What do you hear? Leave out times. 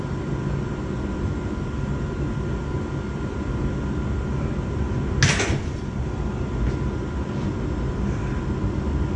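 Steady low hum of mechanical-room machinery, with about a dozen scattered knocks and clicks as a metal access door and its latches are handled.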